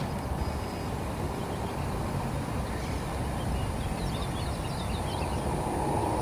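Outdoor night ambience: a steady hiss with a faint high whine, and a few faint bird chirps about halfway through.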